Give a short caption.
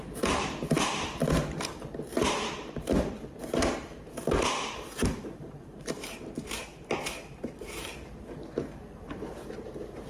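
Kitchen knife slicing an onion on a cutting board.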